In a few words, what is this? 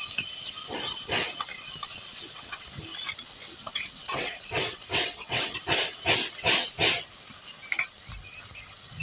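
spoon scraping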